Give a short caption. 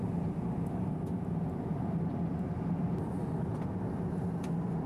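Steady cabin noise of an Airbus A350-900 in flight, a dense rush of air with a low hum from its Rolls-Royce Trent XWB engines.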